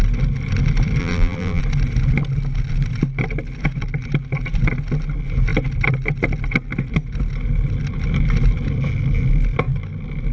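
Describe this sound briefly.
Mountain bike rolling fast over a leaf-covered dirt trail, heard through a camera mounted on the bike: a loud, steady low rumble of wind and tyres on the ground.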